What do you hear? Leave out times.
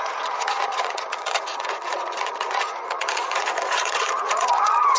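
Hands working a flush-mount ceiling light fixture: small clicks and knocks of metal and plastic.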